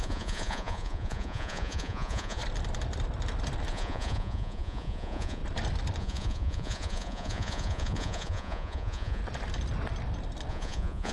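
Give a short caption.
Mountain bike riding a rough woodland trail: tyres crunching and rattling over the ground, the bike's chain and frame clattering, and the freehub ratchet ticking as it coasts, over a steady low rumble of wind on the microphone.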